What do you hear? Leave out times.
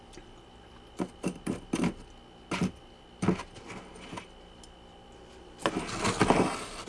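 A metal spoon scraping and chipping at packed freezer frost, with scattered clinks and taps of the spoon.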